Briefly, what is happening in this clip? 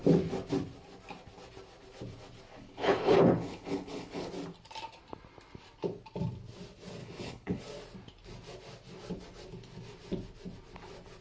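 A paintbrush rubbing varnish onto wooden cabin panelling, with repeated brush strokes and several sharp knocks of the brush or hand against the wood.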